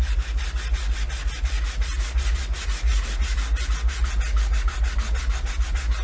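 A sanding block rubbed by hand in quick back-and-forth strokes over a painted wooden sign board, with a low rumble underneath. The sanding is distressing the piece, scuffing off the top layer of paint to expose the layer beneath.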